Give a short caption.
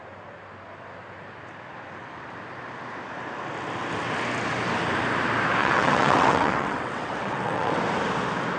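Street traffic noise: a steady hum of road traffic with cars passing by, swelling and fading.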